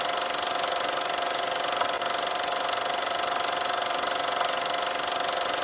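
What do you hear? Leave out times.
Steady mechanical whirring and clatter of a running film projector, with faint ticks now and then.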